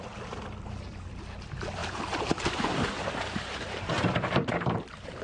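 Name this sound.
fish splashing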